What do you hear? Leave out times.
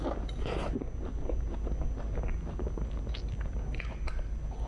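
Close-up mouth sounds of biting and chewing a soft cream-filled sponge cake: moist smacking clicks throughout.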